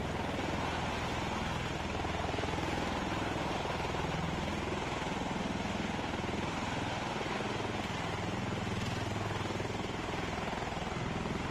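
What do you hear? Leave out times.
V-22 Osprey tiltrotor hovering in helicopter mode: a steady, loud drone of its rotors and engines.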